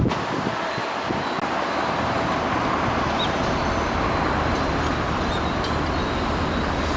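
Steady outdoor background noise, with one brief, loud low thump at the very start.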